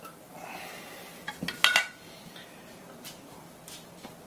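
A metal fork clinking and tapping against a cutting board as its tines crimp the edges of a folded wonton wrapper. There are a few short taps, the loudest a sharp clink about two seconds in.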